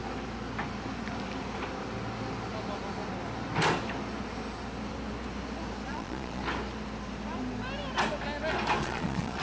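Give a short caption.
Hydraulic excavator's diesel engine running steadily close by.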